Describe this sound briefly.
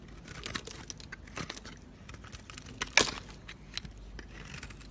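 Snap-off utility knife blade shaving and carving a bar of soap: a run of short scraping cuts, one after another at irregular intervals.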